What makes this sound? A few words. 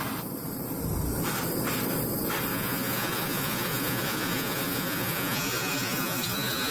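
butane torch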